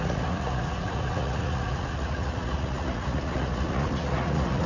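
Engine of a 1970s Ford F750 grain truck running steadily at low revs, a deep even rumble that grows slightly louder near the end.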